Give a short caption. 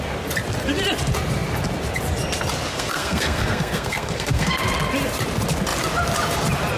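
Badminton rally: rackets strike the shuttlecock back and forth in sharp cracks at an irregular pace, with short shoe squeaks on the court over a steady arena crowd murmur.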